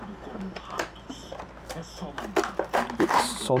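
Clear plastic blister packaging of a small action figure being handled and pulled open: a few sharp plastic clicks and crackles, one about a second in and a cluster of them later on.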